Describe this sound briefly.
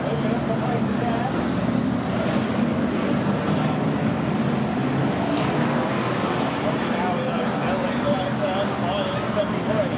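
Several BriSCA F1 stock cars' V8 engines racing round the track in a continuous loud din, their pitch rising and falling as the drivers accelerate and lift.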